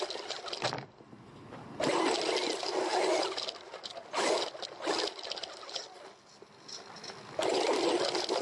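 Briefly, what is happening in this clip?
Rear-wheel-drive RC car driving over dirt and grass, heard from its onboard camera.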